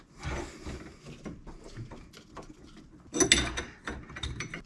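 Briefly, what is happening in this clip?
Brass union nuts of a Zurn Wilkins NR3XL pressure reducing valve being threaded by hand onto the pipe fittings: scattered light metallic clicks and scrapes.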